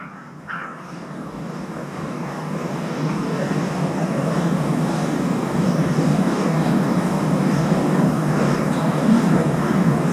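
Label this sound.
crow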